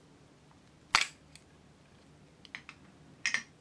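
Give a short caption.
Small clear plastic containers of glitter being handled.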